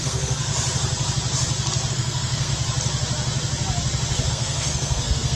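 An engine idling, a steady rapid low pulsing.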